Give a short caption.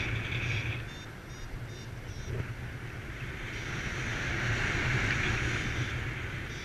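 Wind rushing over the camera microphone of a paraglider in flight, a steady low rumble with a hiss that swells and fades.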